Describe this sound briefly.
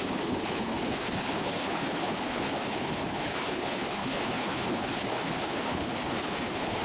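River water pouring over a concrete weir into churning whitewater: a steady, even rush of falling water.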